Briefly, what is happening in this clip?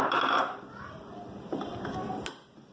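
Wooden beehive frame parts being handled and fitted together on a wooden tabletop.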